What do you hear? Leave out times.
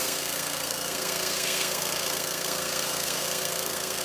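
Pressure washer running steadily while spraying a carpet, a constant machine hum under the hiss of the water jet, which swells now and then as the spray moves.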